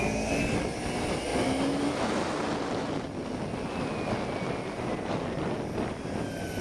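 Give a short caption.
Kawasaki Ninja 250R parallel-twin engine running under way, heard through steady wind rush on the microphone, with the engine note rising and falling faintly.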